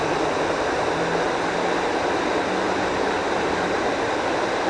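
Creek water running steadily over a small riffle, an even, continuous rush.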